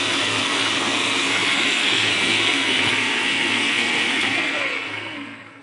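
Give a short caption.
Electric food processor running at a steady speed, its blade churning a liquid cake batter of milk, oil, eggs and chocolate biscuits.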